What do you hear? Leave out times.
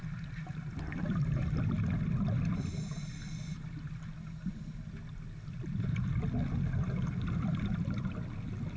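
Scuba divers' exhaled breath bubbling out of their regulators, heard underwater.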